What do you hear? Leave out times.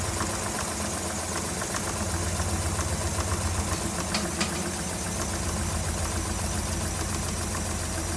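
Whirlpool WTW5000DW1 top-load washer's drive running steadily, heard from beneath the tub.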